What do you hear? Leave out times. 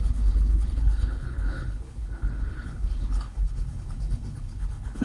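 A gray wax crayon rubbing back and forth on paper while coloring in: a soft, continuous scratchy scraping.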